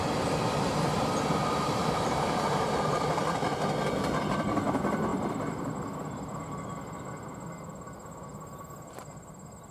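Covered hopper cars of a freight train rolling past, steady wheel and rail noise; about halfway through the last car goes by and the sound fades away as the train recedes.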